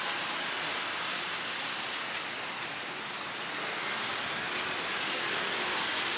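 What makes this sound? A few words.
road traffic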